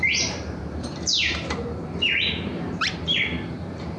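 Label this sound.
cardinal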